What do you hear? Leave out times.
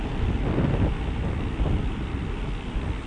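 Wind rushing over the microphone of a camera on a road bicycle riding at speed in a racing pack: a steady low rumbling rush.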